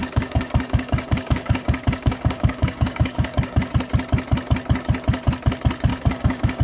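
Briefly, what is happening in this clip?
1932 Lister D type single-cylinder stationary engine running steadily with a quick, even beat of firing strokes, belt-driving water pumps.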